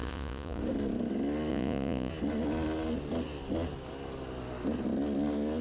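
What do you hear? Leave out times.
KTM motorcycle engine running under way.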